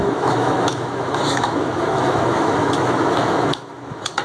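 A metal spoon stirring chicken pieces in a wet yogurt-and-spice marinade in a ceramic bowl. There is a steady stirring noise with a few sharp clinks of the spoon against the bowl, and the stirring noise cuts off abruptly near the end, followed by a couple more clinks.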